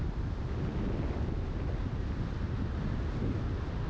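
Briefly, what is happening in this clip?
Wind buffeting the microphone over the wash of choppy open-sea waves: a steady, unbroken noise heaviest in the low end.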